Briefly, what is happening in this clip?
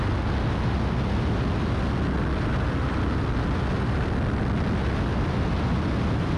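Beechcraft Bonanza B35's flat-six piston engine and propeller droning steadily in flight through a banking turn onto final approach, the power holding even with no change.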